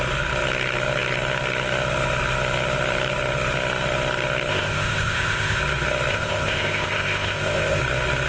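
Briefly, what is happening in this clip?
Biplane's piston engine and propeller running steadily in flight, heard from a camera on the upper wing with airflow rushing over the microphone.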